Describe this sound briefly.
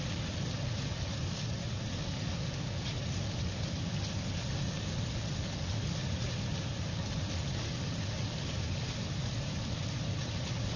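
Marinated pork shoulder slices sizzling steadily as they fry in oil in a non-stick pan, stirred with a silicone spatula, over a steady low hum.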